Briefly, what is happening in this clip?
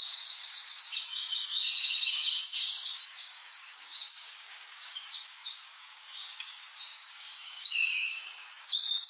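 A songbird singing.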